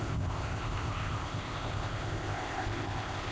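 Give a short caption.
Distant diesel locomotive running as it approaches at low speed: a steady low engine rumble.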